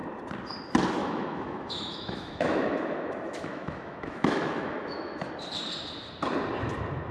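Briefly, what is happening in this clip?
Tennis rally in a large indoor hall.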